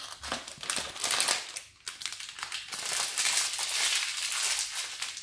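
Hands squishing and handling slime spilling out of a cut-open squishy stress ball, with irregular sticky crackling and crinkling noises.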